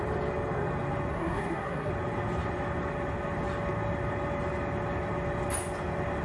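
Steady machine hum with a couple of steady tones running through it, and one short, sharp high click near the end.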